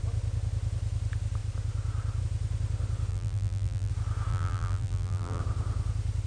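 Kymco AK550 scooter's parallel-twin engine running steadily at low revs, a low, even pulsing hum with no change in speed.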